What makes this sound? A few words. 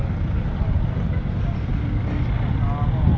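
wind noise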